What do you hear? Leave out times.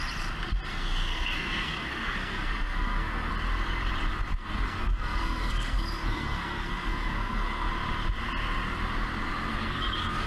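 Go-kart running at speed: a continuous drone of motor and tyre noise whose pitch rises and falls slightly.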